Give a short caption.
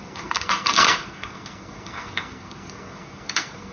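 Ice cubes clinking and rattling as they are picked off a ceramic plate and set down on a bamboo zaru mat.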